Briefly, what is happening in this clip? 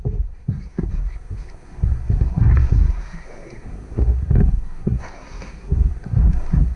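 Water splashing and churning against a fishing kayak's hull, with repeated low thuds and a few sharp splashes, as a hooked bass thrashes at the surface beside the boat.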